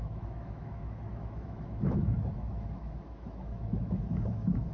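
Running noise of a Kintetsu 1620-series electric train, heard from inside the car: a steady low rumble and hum, with a loud thump about two seconds in and a few more thumps near the end.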